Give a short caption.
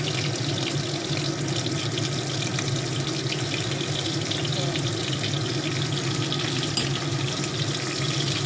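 Battered shrimp frying in hot oil in a wok, a steady crackling sizzle, with a steady low hum underneath.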